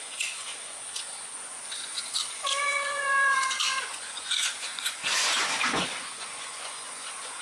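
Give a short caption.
Close-up crunching and wet chewing of raw, crisp kedondong (ambarella) fruit: many sharp crackles and clicks as the flesh is bitten and chewed.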